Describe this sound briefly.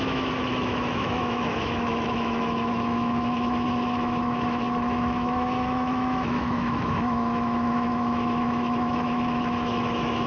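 Sport motorcycle engine running under way at steady cruising revs, with wind noise.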